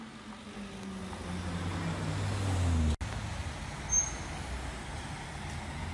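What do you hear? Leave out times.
Audi R8 Spyder's V10 engine accelerating hard.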